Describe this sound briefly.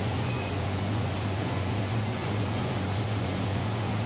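Wirtgen W 150 CF cold milling machine working under load as its milling drum cuts asphalt: the diesel engine runs with a strong, steady low hum under a dense, even grinding noise.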